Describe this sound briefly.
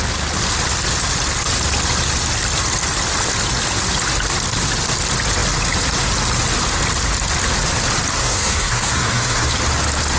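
Small garden-pond waterfall splashing and trickling steadily into the pond.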